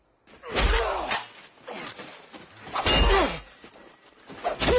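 Sword-fight sound from a film soundtrack: three short bursts of heavy thuds and blows with men's strained cries falling in pitch, about a second in, about three seconds in and near the end.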